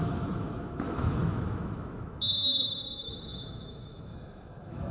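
A referee's whistle in a sports hall: one long blast about halfway through, starting suddenly and fading away over a couple of seconds. Before it there is general hall noise, with a knock about a second in.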